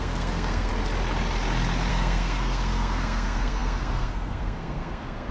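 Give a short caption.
Road traffic: vehicle engines rumbling past on a town street.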